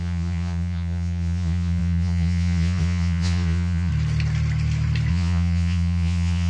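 Steady low electric hum, as from a motor running, with a few faint ticks and rustles.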